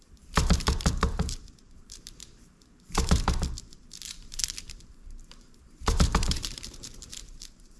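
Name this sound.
steering gearbox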